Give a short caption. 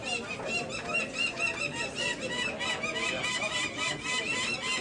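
Peregrine falcon chick calling while being handled.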